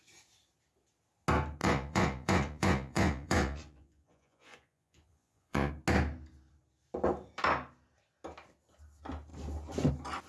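A hammer tapping a steel punch held against a machete's wooden handle, center-punching the spot to be drilled. A quick run of seven strikes, then two more after a pause, then two lighter taps and some rubbing near the end.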